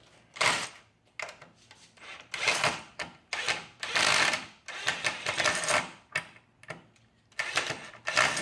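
DeWalt cordless impact driver hammering in several short runs, each a second or less, driving long screws out of a wooden shipping crate.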